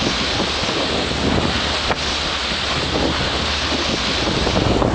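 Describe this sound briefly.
Wind buffeting the microphone aboard a boat at sea, over the steady low drone of the boat's engine and the wash of water.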